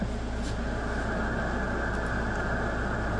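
Shortwave receiver audio tuned to the 20-metre amateur band: steady band static cut off sharply above the voice range, with a faint, unreadable voice fragment from a distant station just after the start and a low steady hum underneath.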